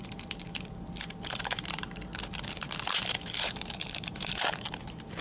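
Foil wrapper of a Select baseball card pack crinkling and tearing as it is handled and opened, a dense run of crackles with three louder ones around the middle.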